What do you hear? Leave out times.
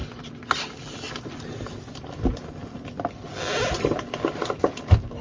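A cardboard shipping box being pried at and handled: irregular scrapes, taps and rustles of cardboard.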